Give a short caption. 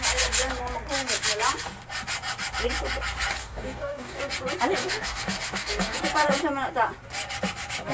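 Sandpaper rubbed by hand over a wooden frame in quick back-and-forth strokes.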